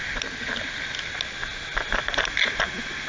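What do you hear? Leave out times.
Underwater sound picked up by a camera towed along a sandy seabed.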